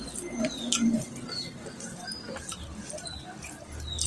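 Close, wet eating sounds: fingers squishing and kneading rice into oily mutton curry on a plate, with many small sticky clicks and mouth sounds of chewing.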